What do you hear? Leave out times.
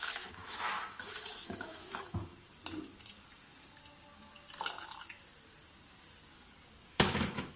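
Wire whisk beating a creamy milk mixture in a stainless steel saucepan, its wires rattling and scraping against the metal pan in quick continuous strokes. Before the whisking settles in there are scattered clinks and taps.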